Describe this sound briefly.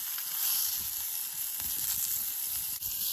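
Sausage slices sizzling in oil in a cast-iron skillet over a campfire.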